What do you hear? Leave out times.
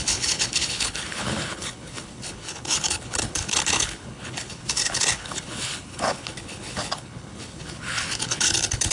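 Metal blade shaving a dried cake of cleaning paste: runs of quick, crisp scraping strokes, with brief pauses between runs as chalky flakes break away.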